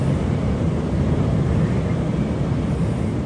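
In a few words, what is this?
rumble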